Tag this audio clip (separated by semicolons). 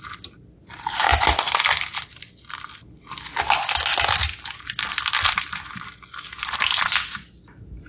munch; grow; pepper; vines; eat; interior; wet; apple; crunch; chew; zombie; bell; bite